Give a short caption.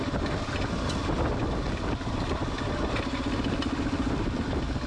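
Kawasaki KLR 650's single-cylinder four-stroke engine running steadily at a fairly even speed as the motorcycle rides a rough dirt trail, its pitch wavering a little with the throttle.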